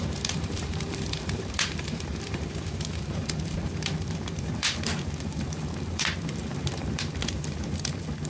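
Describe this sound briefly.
Wood fire burning down to embers, a low steady rumble under scattered sharp crackles and pops at irregular intervals.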